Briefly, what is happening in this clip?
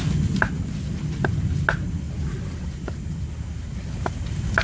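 Wooden baton striking the spine of a small fixed-blade cleaver (Gerber Tri-Tip), driving the blade down into an upright stick to split it: about seven sharp knocks at irregular intervals.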